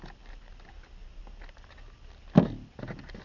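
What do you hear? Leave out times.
Plastic packaging bags rustling and crinkling as parts are handled in a cardboard box.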